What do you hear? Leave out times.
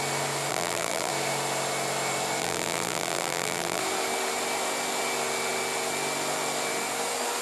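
Electric jigsaw running steadily as its blade cuts a circle through plasterboard (drywall), with a constant motor whine over the sawing noise.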